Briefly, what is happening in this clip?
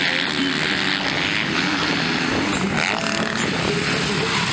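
Several MX2 motocross bikes racing, their engines revving up and down again and again as the riders accelerate, shift and back off around the track.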